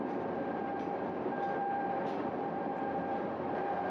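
Steady mechanical drone with a steady whine held over it.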